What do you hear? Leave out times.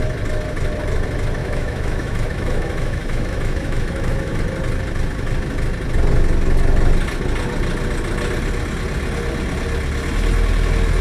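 Sailing yacht's inboard engine running steadily at low speed as the boat motors out of a marina.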